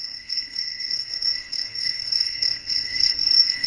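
Crickets chirping in a steady, evenly pulsing chorus, a night-time ambience.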